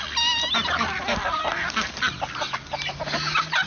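Mixed flock of chickens and ducks clucking and calling as they feed, with many short clucks and honk-like calls. A longer wavering call comes about half a second in, and a cluster of sharper calls comes near the end.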